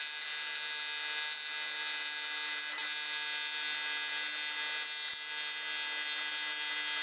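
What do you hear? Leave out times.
TIG welding arc buzzing steadily and evenly, with a strong high hiss, as a crack in a Volkswagen 1.9 diesel's aluminium cylinder head is fused with doubled filler wire.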